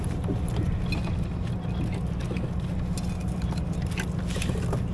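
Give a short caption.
Steady wind rumble on the microphone, with scattered light clicks and knocks scattered through it.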